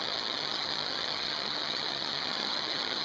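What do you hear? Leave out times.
Rushing creek water and waterfall noise in a rocky canyon.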